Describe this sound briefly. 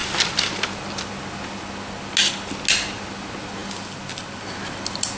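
Metal spoons clicking and scraping against each other and a bowl while spooning chocolate-coated cornflake clusters.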